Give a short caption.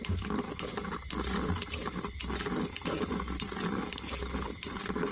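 Close rustling and crackling with many small sharp clicks, over a steady pulsing trill of night insects such as crickets.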